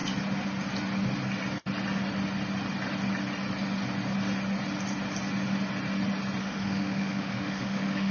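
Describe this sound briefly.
A steady machine-like hum.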